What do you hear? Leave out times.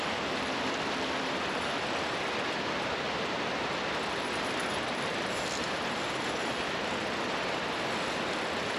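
River water rushing over a shallow, rocky stretch as a steady, even hiss.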